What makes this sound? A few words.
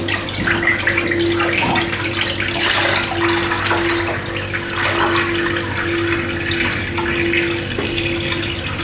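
pouring milk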